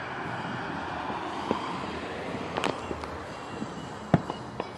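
Distant aerial firework shells going off: a few sharp bangs, the loudest about four seconds in, with smaller pops between, over a steady hum of road traffic.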